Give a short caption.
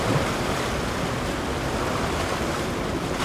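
Wind buffeting the microphone over the wash of waves and ship wake.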